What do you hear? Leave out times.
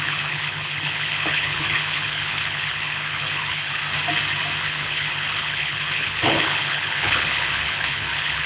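Finely chopped banana flower sizzling steadily in hot oil in a kadai, just after being added.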